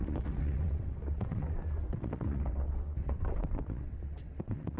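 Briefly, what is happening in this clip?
Fireworks display: many bangs in quick, irregular succession over a continuous low rumble.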